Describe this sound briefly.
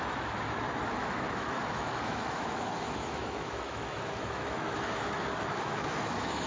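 Steady traffic noise from a multi-lane expressway: cars, buses and trucks passing at speed.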